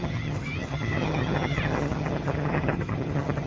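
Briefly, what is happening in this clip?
Wind buffeting a phone microphone over breaking surf.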